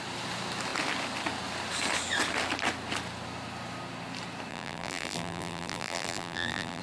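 Christmas wrapping paper crinkling and tearing in several short bursts as an Alaskan Malamute chews and pulls at a wrapped present.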